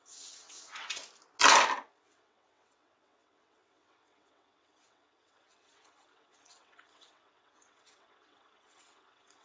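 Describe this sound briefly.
Small metal side cutters snipping and stripping the insulation off a thin wire: a few short clicks and snaps.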